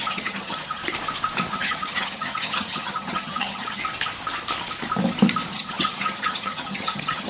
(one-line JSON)
{"title": "Rumelange, Luxembourg - Underground mine xylophone", "date": "2016-01-31 08:00:00", "description": "In an underground mine, a natural xylophone sound. Water is falling on thin wafers of calcite. This makes this amazing delicate sound.", "latitude": "49.47", "longitude": "6.00", "altitude": "426", "timezone": "Europe/Luxembourg"}